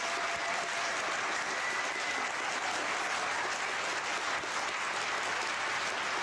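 Audience applauding, a dense, steady clapping that dips briefly near the end.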